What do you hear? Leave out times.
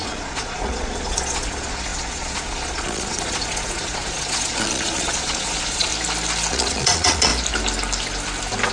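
Breaded fish fillets frying in about half an inch of hot oil in a saucepan: a steady sizzle.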